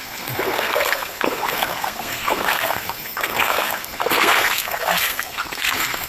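Footsteps of several people crunching irregularly on a gravel and sand riverbank.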